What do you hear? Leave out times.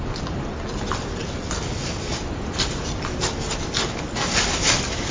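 Close-miked mouth sounds of a person chewing a mouthful of burger.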